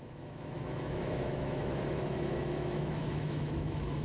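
A 1973 Rover P6's 3.5-litre V8 pulling under acceleration, heard from inside the cabin. It gets louder about half a second in, rising a little in pitch, then runs on at a steady drone.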